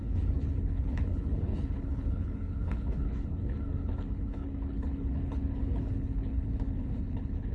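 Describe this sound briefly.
London double-decker bus heard from inside its upper deck while driving: a steady low engine rumble with a humming tone and scattered rattles and clicks from the bodywork.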